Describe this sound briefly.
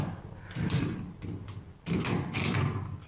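Steel pliers clicking and scraping on mattress spring wire as a new loop is bent in the stiff spring steel, in about five short bursts of metallic clicks.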